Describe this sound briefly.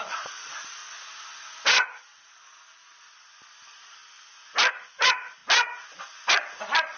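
Dog barking excitedly at an RC helicopter: loud, sharp barks in clusters.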